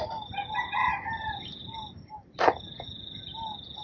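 A rooster crowing faintly, one crow of about two seconds, over a thin steady high tone, with a single sharp click about two and a half seconds in.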